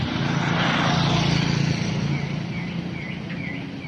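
Outdoor ambience: a vehicle's engine hum and road noise that swells and then fades away, with a bird giving a short chirp repeated about two or three times a second in the second half.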